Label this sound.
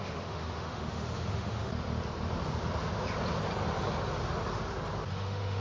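car engine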